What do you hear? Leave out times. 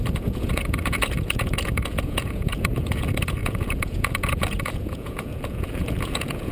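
Mountain bike descending a downhill dirt trail, recorded from a GoPro on the bike or rider: tyres rumbling over dirt and roots, the bike rattling and clattering with constant small knocks, and wind on the microphone.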